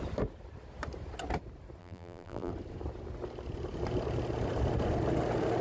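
Three sharp plastic clicks as a twin-tub washer's spin-tub cover and lid are shut, then about four seconds in the spin-dryer motor starts and a steady hum builds, growing louder as the basket spins up.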